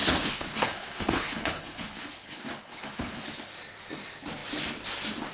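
Two wrestlers grappling and shuffling their feet: wrestling boots scuffing and a plastic sheet over the mat rustling and crinkling under them, in an irregular run of scrapes and bumps.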